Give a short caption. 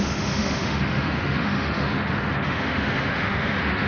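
Steady rushing city street noise in a snowstorm: wind and traffic blend into an even hiss with no distinct events, swelling slightly a couple of times.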